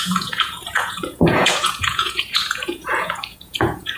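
Close-up eating sounds of a mouthful of chicken noodles: wet chewing with many short smacks and clicks.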